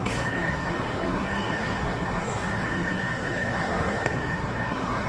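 Boeing 747-400's four turbofan engines running at taxi power: a steady rush with a constant high whine. A brief click about three and a half seconds in.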